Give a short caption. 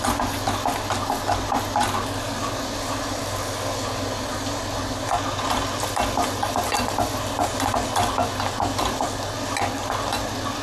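Wooden spatula stirring melting sugar in a glass saucepan as it turns to caramel, in irregular clusters of light knocks and scrapes against the glass over a faint steady hiss.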